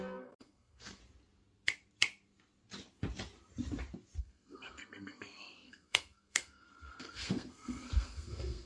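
Several sharp clicks and softer knocks with clothing rustle and low thumps, from someone moving about and handling things right next to the microphone.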